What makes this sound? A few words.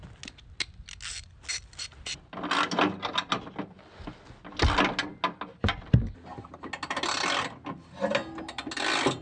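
cordless drill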